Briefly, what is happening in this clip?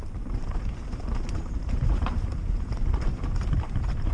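Norco Aurum downhill mountain bike ridden fast down a dirt trail: wind on the microphone, a low rumble and short knocks and rattles as it rolls over roots and rocks.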